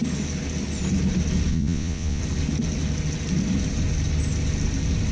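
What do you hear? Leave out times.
Outdoor ambience on a small boat.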